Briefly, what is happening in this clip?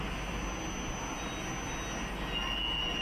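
Siemens Inspiro electric metro train running, heard from on board: a steady rumble of wheels on the track and running gear.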